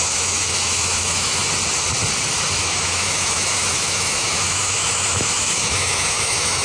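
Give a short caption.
Sandblaster blasting abrasive against an aluminum fuel tank, a steady hiss that cuts in abruptly, stripping corrosion out of the pitted metal around an old welded patch.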